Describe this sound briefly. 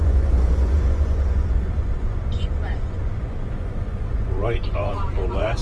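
Steady low engine drone and road noise of a Volvo VNL860 semi truck driving on the highway, heard inside the cab. The drone changes in pitch and level a few times.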